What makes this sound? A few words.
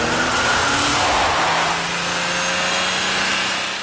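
train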